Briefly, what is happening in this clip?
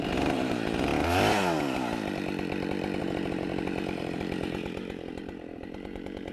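Two-stroke Husqvarna chainsaw cutting into the trunk.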